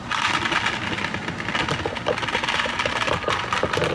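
Iced chocolate latte with ice poured from a pitcher into a tall plastic cup. The ice clinks and rattles in a dense run of rapid clicks that starts just after the beginning.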